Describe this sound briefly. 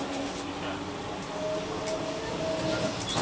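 Cabin of a Kawasaki-CSR Sifang C151A metro train under way.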